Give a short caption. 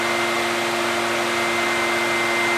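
Echo backpack leaf blower's two-stroke engine running at a steady speed: an unchanging rush of air with a steady hum.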